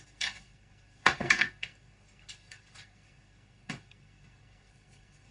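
Hard plastic parts of a tower fan knocking and clicking as the base piece is handled during assembly: a quick cluster of knocks about a second in, the loudest, with single clicks before it and near three and a half seconds in.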